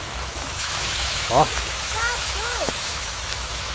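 Fish deep-frying in a wok of hot oil, a steady sizzle of bubbling oil.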